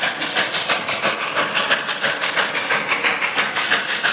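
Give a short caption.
Steam locomotive of the Heber Creeper tourist train working toward the listener, its exhaust beating in a rapid, steady rhythm.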